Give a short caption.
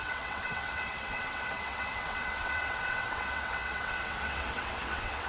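Railroad crossing signal bell ringing steadily while an approaching freight train's diesel locomotive adds a low rumble that slowly grows.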